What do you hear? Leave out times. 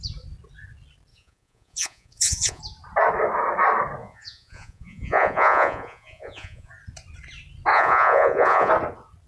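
A dog barking.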